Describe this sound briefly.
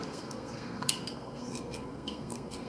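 Metal scissors snipping the loose sisal fibres off rope wound around a glass jar: a string of short, irregular snips over a steady low background.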